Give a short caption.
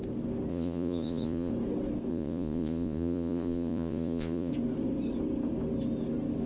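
Boat engine running steadily.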